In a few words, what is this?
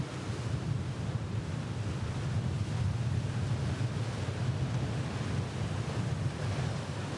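wind and surf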